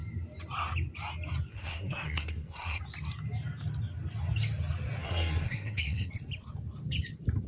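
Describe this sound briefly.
A flock of ducklings peeping in many short, high calls over a low rumble.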